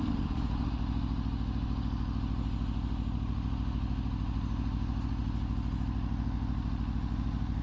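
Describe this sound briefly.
Aprilia RSV4 1100 Factory's V4 engine running at low revs while riding slowly.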